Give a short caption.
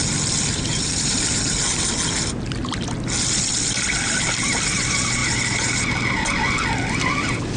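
Spinning reel being cranked steadily, winding in line with a small bream on.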